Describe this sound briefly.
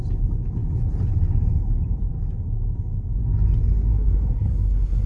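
Steady low rumble of a car's engine and tyres on the road, heard from inside the cabin, with a few brief knocks from bumps in the road.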